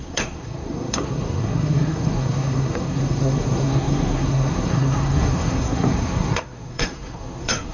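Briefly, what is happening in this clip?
Hammer blows on a steel pipe used as a drift, driving a new ball bearing into the front wheel hub of a Bajaj RE three-wheeler: sharp metal knocks, singly and in pairs, with pauses between groups.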